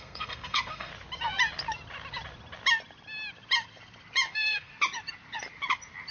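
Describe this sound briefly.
Eurasian coots calling.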